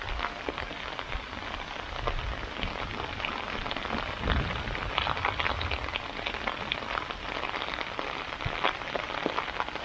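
Light rain falling, with many scattered drops ticking close by. A low rumble comes about two seconds in and again, louder, about four seconds in.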